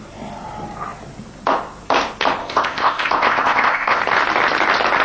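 A seated audience applauding: a few single claps about one and a half seconds in, swelling into steady applause.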